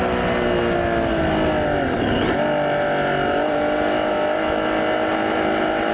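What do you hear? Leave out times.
Sport motorcycle engine heard from an onboard camera at speed on a race track, the revs climbing and falling through the corners and stepping with gear changes.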